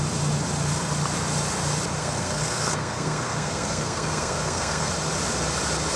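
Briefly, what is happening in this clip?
Small smoke-tube firework venting colored smoke: a steady hiss that runs on without break.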